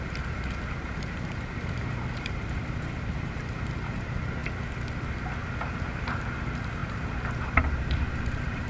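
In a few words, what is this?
background noise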